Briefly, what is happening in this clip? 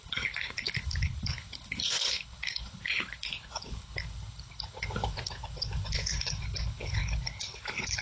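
Cats crunching dry kibble.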